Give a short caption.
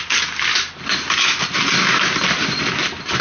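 Handling noise from a fishing bag's side pocket: the nylon fabric rustles and plastic lure packets crinkle as they are pushed in, with irregular clicks and taps throughout.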